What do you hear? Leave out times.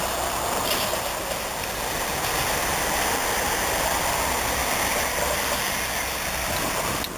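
Street traffic with a CAF Urbos 3 tram and an articulated bus passing through an intersection: a steady, loud mix of motor and rolling-wheel noise.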